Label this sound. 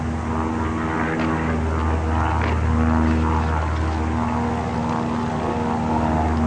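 engine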